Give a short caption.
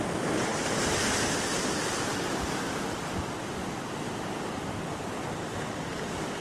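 Caribbean Sea surf breaking on shoreline rocks and a seawall.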